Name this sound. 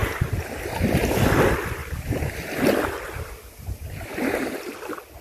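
waves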